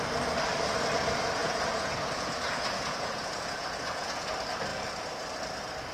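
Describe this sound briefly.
Small diesel shunting locomotive running slowly past, hauling passenger coaches.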